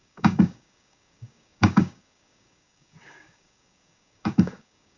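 A computer mouse clicked three times in short double clicks, about two seconds apart, in an otherwise quiet room.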